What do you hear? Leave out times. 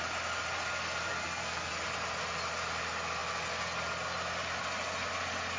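Scania road-train truck's diesel engine running steadily as it hauls loaded double side-tipper trailers: a constant low hum under an even hiss.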